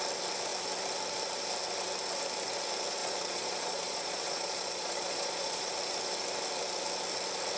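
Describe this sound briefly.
Steady mechanical whirr and hum of a film projector running, holding the same pitch throughout with a high hiss on top; it stays unchanged across the cuts between shots, so it is the projector heard in the old home movie's transfer, not the boats on screen.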